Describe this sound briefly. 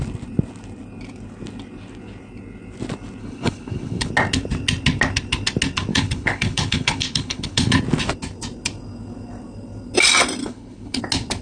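Stone pestle pounding garlic cloves in a stone mortar.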